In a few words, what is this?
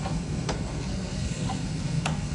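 nut driver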